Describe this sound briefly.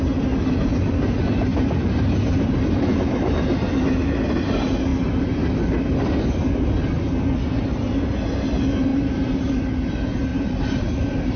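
Double-stack intermodal container train rolling past at speed: a steady rumble and rattle of wheels on the rails, with a constant low hum and occasional sharp clicks.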